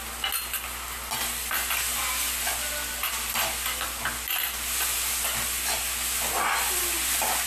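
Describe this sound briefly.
Onions, green chillies and curry leaves sizzling in oil in a kadai, with ginger-garlic paste just added.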